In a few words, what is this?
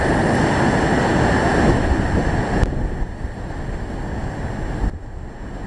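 ocean surf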